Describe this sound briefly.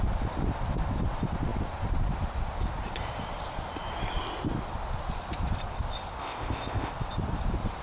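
Wind buffeting the microphone outdoors: irregular low rumbles and thumps throughout, over a steady outdoor hiss.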